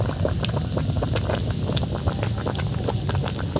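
Coconut-milk curry with fish and long beans bubbling at a rolling boil in a wide pan, a steady run of small pops and blips with one sharper pop near the end.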